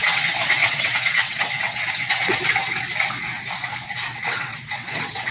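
Aerosol can of shaving cream being shaken hard by hand: a faint, rhythmic sound at about five shakes a second, growing fainter near the end.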